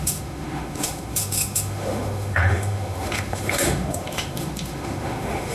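Soaked tamarind being squeezed and mashed by hand in a steel bowl of liquid to free the seeds: faint wet squelching with a few short clicks and taps, the loudest about two and a half and four seconds in.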